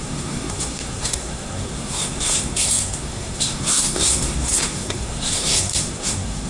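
Strider PT folding knife's S30V blade slicing through a sheet of paper in a paper-cut sharpness test: a run of short, dry rasping cuts, faint at first and louder and closer together from about two seconds in.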